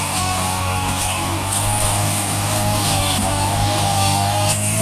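A steady droning hum, like a small motor running, with a few light clicks over it.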